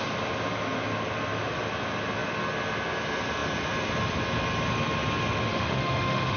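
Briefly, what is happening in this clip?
Crane truck's diesel engine running steadily and driving the crane's hydraulics while the telescopic boom swings and the hook line pays out, with a steady whine over the engine hum.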